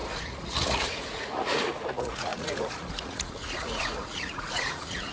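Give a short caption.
Steady wind and sea noise on a small open boat.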